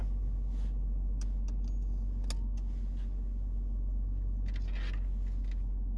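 Steady low engine rumble inside a car's cabin, with a few sharp clicks and a short rustle of small objects being handled. The loudest click comes a little under two and a half seconds in.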